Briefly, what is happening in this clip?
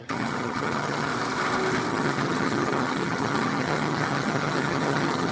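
Small West Bend electric chopper's motor and blade chopping mixed seafood and water.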